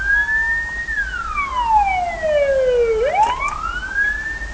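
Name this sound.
siren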